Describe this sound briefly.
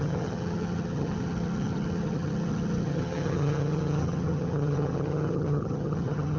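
Towing motorboat's engine running at speed, its pitch shifting up and back down a couple of times, over the rush of churning wake water and wind on the microphone.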